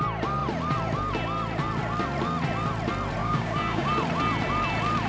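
Ambulance siren yelping, a fast rising-and-falling wail that repeats about three times a second.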